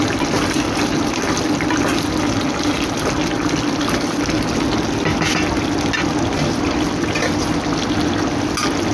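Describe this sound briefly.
Chicken heart and gizzard stew simmering in an open pot, with a steady low hum underneath. Scattered sharp clicks and clinks come and go.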